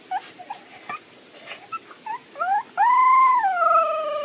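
Husky puppy giving a few short squeaky yips, then about three seconds in a long howl that holds its pitch and then slides down.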